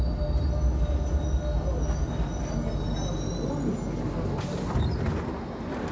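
Metro train running on the rails, with a low rumble that eases after the first second or two and thin high squealing from the wheels. A short burst of hiss comes about four and a half seconds in.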